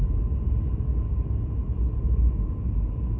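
Steady low rumble of a Boeing 787 Dreamliner's jet engines as the airliner moves along the airfield, with a faint steady whine above it.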